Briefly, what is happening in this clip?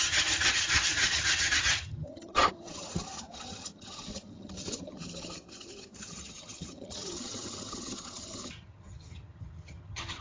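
Rough rubbing and scraping on the cast-iron parts of a jointer, in several separate bursts with quiet gaps between. The first burst is a fast run of short strokes.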